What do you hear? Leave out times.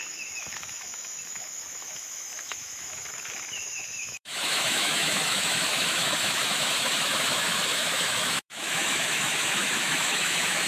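Small rocky stream cascading down over boulders.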